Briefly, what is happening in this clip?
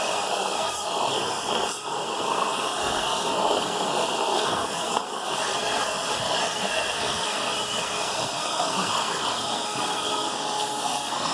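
Vacuum cleaner running steadily, its nozzle working over a car's floor carpet, with a steady rushing sound and a faint whine.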